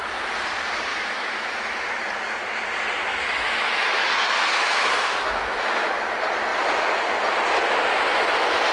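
JR West 381-series electric express train approaching on the rails, its rolling noise growing steadily louder, with the first sharp clacks of wheels over the rail joints near the end.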